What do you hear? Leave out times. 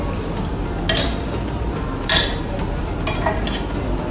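Metal tongs clinking and scraping against a metal grill pan of meat.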